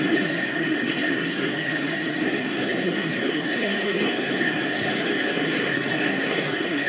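Model railcar, a replica of the ETA 180 battery railcar, running along the layout track: a steady electric-motor whine with wheel rumble on the rails.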